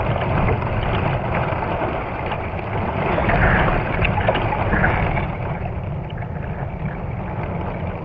Isle of Mull, UK - Elderberry Tree
I sat under this tree in a comfortable chair for most of my visit to Mull overlooking the loch. As the weather changed throughout the day and night I made recordings of the environment. The tide came in and out various winds arrived along with all the birds and animals visiting the shore. To the left of me were a line of pine trees that sang even with the slightest of breezes, and to the left was a hillside with a series of small waterfalls running down its slope. I became aware of the sounds the branches of the tree were making in the various winds and used a pair of contact mics to make the recording. Sony M10.
Scotland, United Kingdom